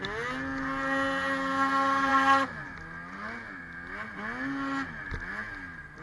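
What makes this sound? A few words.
snowmobile engine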